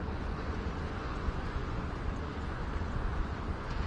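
Steady outdoor background noise by open water: a low, uneven rumble with a hiss above it, typical of wind buffeting the microphone, and a few faint ticks near the end.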